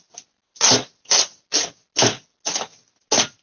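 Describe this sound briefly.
Plastic cling wrap crinkling as it is handled, pulled and pressed over a glass bowl.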